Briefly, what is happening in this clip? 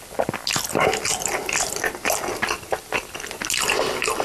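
A person chewing a mouthful of sauce-glazed chicken close to a clip-on microphone, with many sharp mouth clicks at an irregular pace.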